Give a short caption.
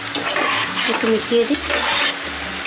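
A spatula stirring thick mutton curry in a pot that is sizzling on the heat, with a few louder scrapes of the utensil against the pot.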